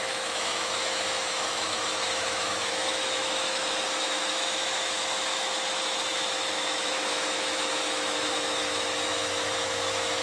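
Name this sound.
orbital sander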